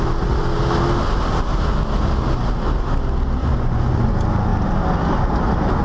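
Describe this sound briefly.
C5 Corvette's V8 engine heard from inside the cabin under hard track driving, its note rising under acceleration and dropping off again several times.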